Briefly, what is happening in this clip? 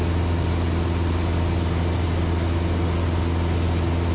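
Cessna 172's piston engine and propeller droning steadily in flight, an even low hum with no change in pitch.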